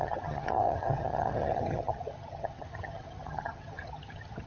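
Muffled underwater sound of sea water churning and bubbling around a diving swimmer, heard through a submerged camera, with a louder surge about half a second in.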